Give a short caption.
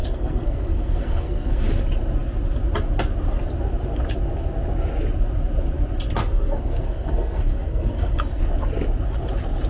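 Eating sounds at a table: scattered light clicks of spoons against bowls, with chewing and sipping of beef broth, over a steady low rumble.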